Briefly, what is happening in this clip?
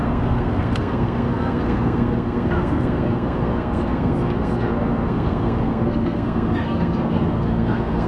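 Inside a moving car: steady engine and road noise with a low hum.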